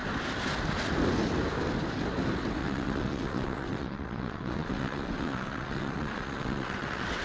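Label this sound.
wind noise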